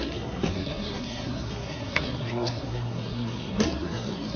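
A few short bird chirps over a low, steady background hum, with scattered sharp clicks, the loudest a little under four seconds in.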